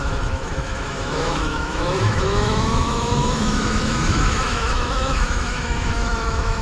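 Rawrr Mantis electric dirt bike's motor whining as it rides, the pitch rising and falling with speed, over a steady low rumble.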